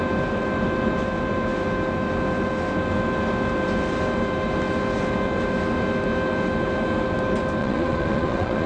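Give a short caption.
Large cruise ferry's engines and machinery running steadily as it manoeuvres away from the quay: a constant rumble under an unchanging whine of several pitched tones.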